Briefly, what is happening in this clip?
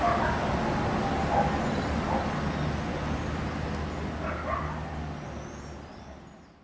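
A dog barking a few times in short bursts over steady background ambience.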